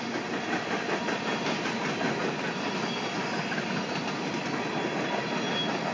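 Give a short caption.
Freight train cars rolling past close by: the steady rattle and rumble of steel wheels running over the rails, with clickety-clack from the rail joints.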